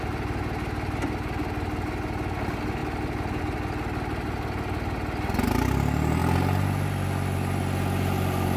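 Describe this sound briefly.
New Holland 5620 tractor's diesel engine running steadily.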